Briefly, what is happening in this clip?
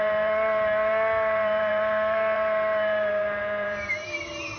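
Two-stroke chainsaw cutting the tops off wooden pilings to level them.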